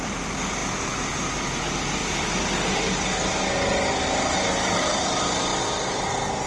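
A Kodiak truck's engine running loud and steady at close range, with a dense hiss over it that eases slightly near the end.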